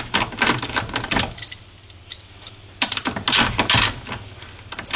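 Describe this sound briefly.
A screwdriver turning a screw in the plastic underside of a twin-tub washing machine, making sharp mechanical clicks.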